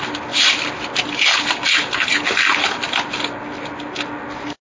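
Foil trading-card pack wrapper crinkling and tearing as it is opened by hand, in a run of short rustles. The sound cuts out abruptly near the end.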